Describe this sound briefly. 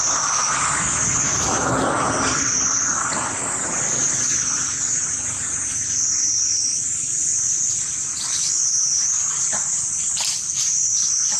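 Steady, high-pitched insect chorus that wavers slightly, with a few sharp clicks.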